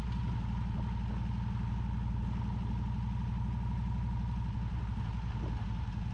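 Victory Cross Roads V-twin motorcycle engine running steadily at low speed, a steady low rumble heard from the bike itself.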